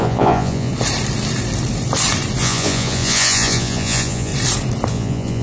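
Wooden spoon stirring a wet filling of onion, tomato, corn and olives in a stainless steel pot, with a sizzling hiss that swells and fades. A few light clicks of the spoon against the pot.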